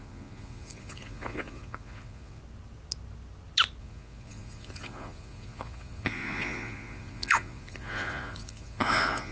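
Close-miked kissing sounds: two loud, sharp, wet kiss smacks about four seconds apart, with fainter lip clicks and a few soft breaths in the second half.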